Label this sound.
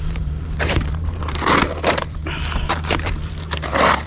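roofing work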